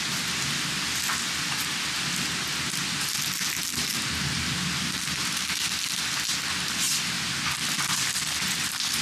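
Rain falling in a steady hiss, with irregular sharp drops ticking and crackling on a surface, more of them from about three seconds in.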